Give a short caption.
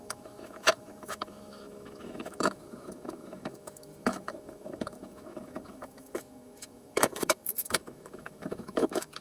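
Light clicks and knocks of wooden pieces and steel hand tools being picked up, set down and positioned on a wooden workbench.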